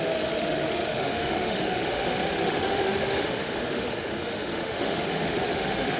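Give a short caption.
Go-kart engines running hard on track, heard from on board one kart.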